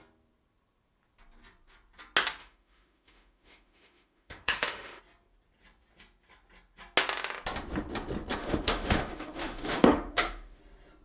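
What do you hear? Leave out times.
Rusty sheet-metal and cast-iron parts of an antique potato peeler being taken apart by hand with a screwdriver and spanner: scraping and creaking of rusted screws, with sharp metallic knocks now and then.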